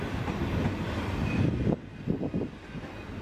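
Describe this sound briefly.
Two Victorian Railways B class diesel-electric locomotives passing close with a freight train.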